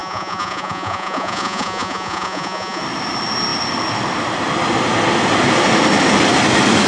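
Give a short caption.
Train approaching and running in.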